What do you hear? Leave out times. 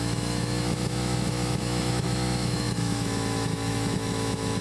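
Ducati Panigale V2's twin-cylinder engine through an Akrapovic titanium exhaust.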